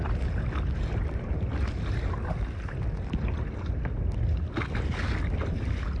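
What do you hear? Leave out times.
Wind rumbling on the microphone over choppy open water, with small splashes and slaps of water against the kayaks throughout.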